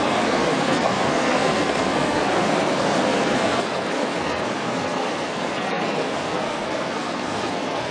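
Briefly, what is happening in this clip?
River whitewater rapids rushing steadily.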